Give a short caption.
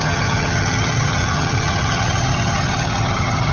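Swaraj 744 FE tractor's three-cylinder diesel engine running steadily under load while it pulls a rotary tiller through flooded paddy mud. The engine note shifts abruptly a few times.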